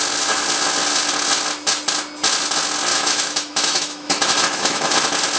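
A power tool running with a steady whine over a loud hiss. It drops out briefly a few times and stops shortly before the end.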